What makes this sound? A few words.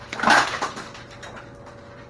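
airsoft gun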